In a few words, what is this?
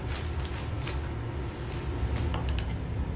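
plastic bag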